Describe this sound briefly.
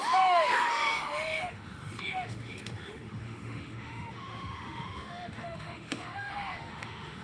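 Players and spectators at a softball game shouting and cheering, many voices at once.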